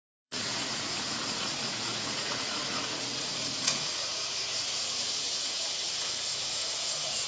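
Steady street noise with a motor vehicle engine running, and a single sharp click about four seconds in.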